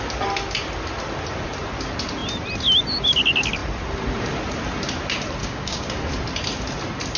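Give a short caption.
Small finches calling in short chirps and ticks over a steady hiss.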